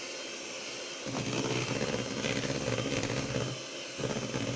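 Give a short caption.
Electric hand mixer running, its twin beaters whisking thick sponge-cake batter in a plastic bowl.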